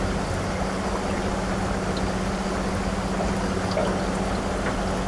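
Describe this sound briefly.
Steady rush of fast-flowing river current, with a faint steady low hum underneath.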